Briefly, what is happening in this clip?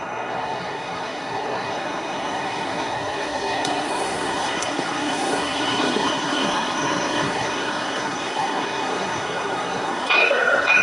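A CAF Urbos streetcar runs past on curved track with a steady rolling hum that swells as it comes close.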